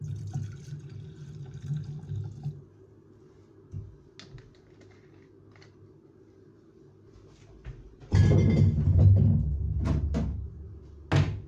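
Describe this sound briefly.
Liquid being poured into a glass pickling jar of chillies: a softer pour early on.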